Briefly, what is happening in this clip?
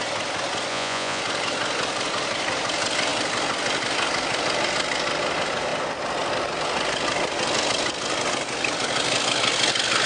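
British Rail Class 33 diesel locomotive 33063 hauling a train, heard from an open carriage window down the train: its Sulzer eight-cylinder diesel engine working along with the rush of air and the wheels on the rails.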